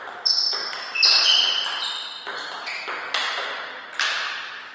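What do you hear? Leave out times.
Table tennis rally: a ball being struck by paddles and bouncing on the table.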